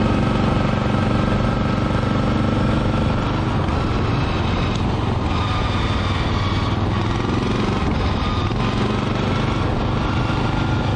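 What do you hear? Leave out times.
A 1996 Murray riding mower's 12 hp Briggs & Stratton engine running under way as the mower is driven.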